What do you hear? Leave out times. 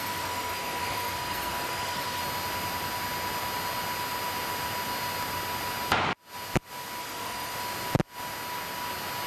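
Small single-engine piston airplane's engine and propeller running at full takeoff power during the takeoff roll, heard from inside the cockpit as a loud, steady drone.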